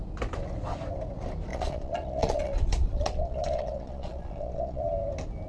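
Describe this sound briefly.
A dove cooing over and over in low, repeated phrases.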